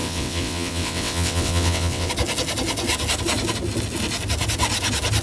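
Paintbrush bristles rubbing over fabric in quick, faint, repeated scratchy strokes as paint is worked into the cloth, over a low steady hum.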